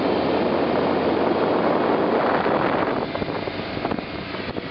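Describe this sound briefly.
Four-cylinder Chevrolet inboard engine of a motorboat running under way, its crankcase filled with vegetable oil instead of motor oil, mixed with wind and rushing water.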